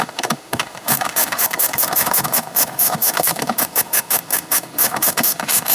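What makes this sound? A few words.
ratchet wrench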